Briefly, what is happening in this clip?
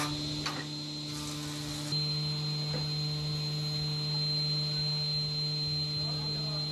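A steady low electrical hum with a thin, even high whine, as from a running electric motor.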